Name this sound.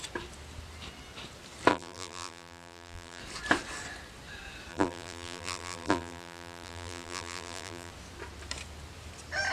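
cleaver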